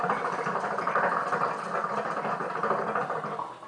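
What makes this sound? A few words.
hookah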